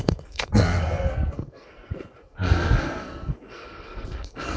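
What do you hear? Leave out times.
A man breathing hard close to the microphone.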